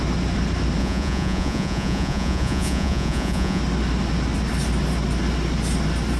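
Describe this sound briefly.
Inside a Sounder commuter rail bilevel coach running at speed: a steady low rumble of wheels on rail and running gear.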